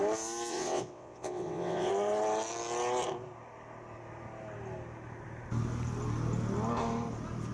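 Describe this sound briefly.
BMW 1M Coupé's twin-turbo inline-six revved repeatedly while standing still.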